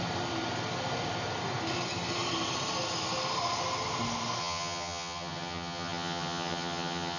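Belt sander running steadily. A walnut cutting board is pressed against the moving belt from about two seconds in until about five and a half seconds, adding a high sanding hiss of abrasive on wood, and is lifted off again.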